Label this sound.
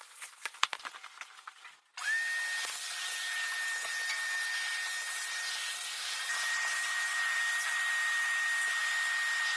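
aerosol spray can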